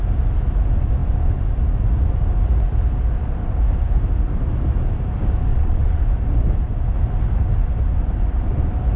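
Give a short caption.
Heavy wind rumble on the microphone from riding a 3000-watt DIY e-bike at speed, with the electric motor's thin, steady whine held at one pitch as the bike cruises at constant speed.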